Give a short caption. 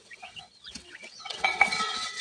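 Francolin chicks cheeping and chirping with many short calls, with louder rustling bursts of dry soil and grit as they scratch and peck in the dirt.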